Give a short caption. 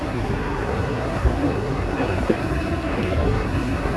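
City ambience heard from high up: a steady low rumble of distant traffic and city noise.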